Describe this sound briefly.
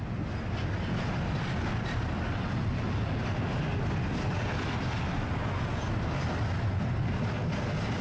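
CSX intermodal freight train rolling past close by, a steady heavy rumble mixed with wind buffeting the microphone.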